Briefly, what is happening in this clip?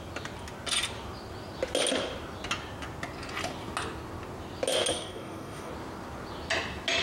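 Steel head bolts and tools clinking as the loosened cylinder head bolts are pulled out of a Toyota 3S-FE engine during teardown.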